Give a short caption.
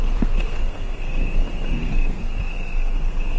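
Insects chirping.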